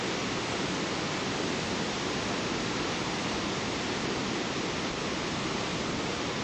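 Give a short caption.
Spokane River rapids running near flood stage: a steady, loud rush of whitewater.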